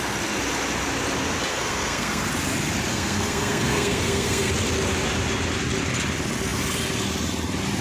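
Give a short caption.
Highway traffic passing close.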